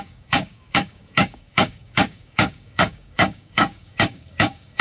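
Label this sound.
wood striking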